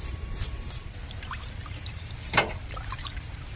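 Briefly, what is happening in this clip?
Knife working on a fish: scaling and cutting it, with scattered sharp clicks and knocks, about seven or eight through the span, over a steady high hiss.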